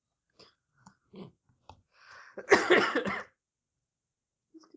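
A man clearing his throat once, a short rough burst about two and a half seconds in, with a few faint mouth clicks before and after it.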